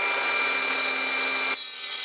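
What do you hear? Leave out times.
Scattered clicks and knocks of bar clamps being handled on a glued-up wooden panel.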